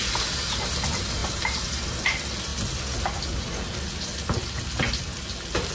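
Hot oil in a steel wok sizzling loudly as sambal paste is scraped into it from a mortar around a frying egg. The hiss starts abruptly as the paste hits the oil and then holds steady, with a few light clicks and scrapes of the spatula against the mortar and wok.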